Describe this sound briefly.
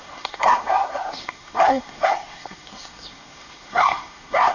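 A dog barking: about six short single barks at irregular intervals.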